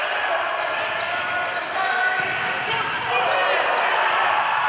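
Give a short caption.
Futsal match sound in a sports hall: a ball being kicked and bouncing off the wooden floor, with voices over a background of spectators.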